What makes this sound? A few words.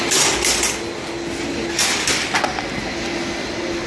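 shopping trolley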